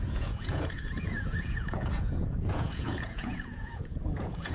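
Dense low rumble of wind and boat noise on the microphone at sea, with a thin high tone that comes and goes.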